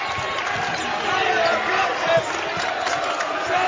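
Game sound in a basketball arena: a steady crowd hubbub with faint voices, and the ball bouncing on the hardwood court during live play.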